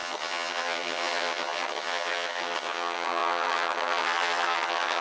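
Rushing of wind and water on the deck of a moving sightseeing boat, full of small crackles, growing louder about three and a half seconds in.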